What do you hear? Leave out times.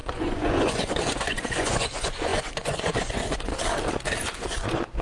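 Metal spoon scraping frosty, shaved ice from the inside wall of a hollow balloon-ice sphere: a loud, continuous gritty scraping full of small crackles.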